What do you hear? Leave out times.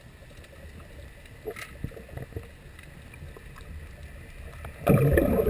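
Water sloshing and gurgling around a camera held just below the sea surface.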